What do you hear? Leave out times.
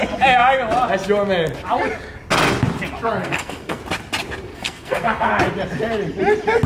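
Basketball game on a concrete driveway.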